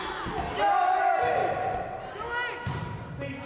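Voices calling and shouting in an echoing school gymnasium, loudest about half a second in, with a ball bouncing on the hardwood floor.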